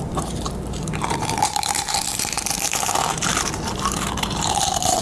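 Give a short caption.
Crisp tortilla chips (nachos) being bitten and chewed: a run of sharp crunches and crackles.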